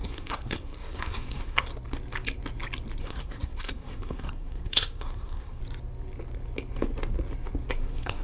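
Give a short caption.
Close-miked chewing and wet mouth sounds of eating soft chocolate cake with whipped cream and caramel sauce, with sharp little clicks of the fork against the plate now and then.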